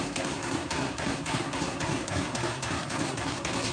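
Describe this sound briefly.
Pillow-shape charcoal briquetting roller press and vibrating screen running, briquettes clattering on the perforated metal screen.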